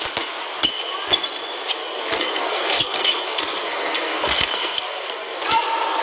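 Badminton rally: racquets strike the shuttlecock in sharp, irregular cracks, and shoes give short squeaks on the court, over the steady noise of an arena crowd.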